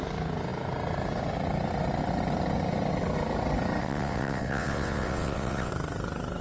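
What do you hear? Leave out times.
Several racing lawn tractors' small engines running hard, overlapping, their pitch rising and falling as they accelerate and pass.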